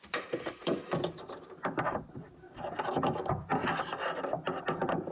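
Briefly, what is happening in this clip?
Handling noises from fitting a submersible washdown pump and its hose into a mill's coolant tank: irregular knocks and clunks of plastic against the tank.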